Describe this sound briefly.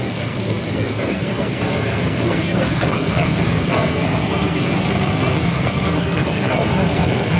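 Needle-shaped bread crumb extrusion line running: a steady machinery drone with a strong low hum and a constant high whine, and a few faint knocks.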